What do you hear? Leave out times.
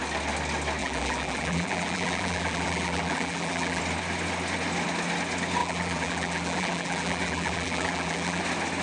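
Kubota crawler combine harvester running steadily under load while it cuts and threshes rice: a constant low diesel engine drone under a wide whirring of machinery.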